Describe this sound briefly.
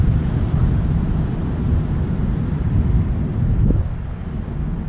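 Wind buffeting the microphone outdoors.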